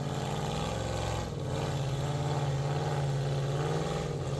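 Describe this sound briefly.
Off-road 4x4's engine running steadily.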